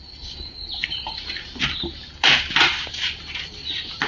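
Scuffing footsteps and rustling, several sharp scuffs from about two seconds in, over a steady high-pitched cricket trill.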